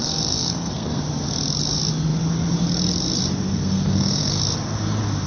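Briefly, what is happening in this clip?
Robinson's cicada (Neotibicen robinsonianus) singing.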